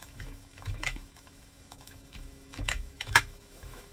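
A handful of faint, separate clicks from working a computer keyboard and mouse, the loudest near the end, over a faint steady hum.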